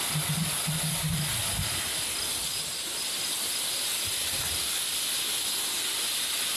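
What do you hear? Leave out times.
Crickets or other insects trilling steadily as a fast, even pulsing.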